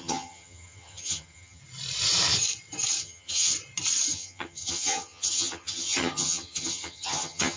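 Kitchen utensils and cookware knocking, clinking and scraping: a few sharp clicks, a longer scrape about two seconds in, then a run of short knocks and scrapes.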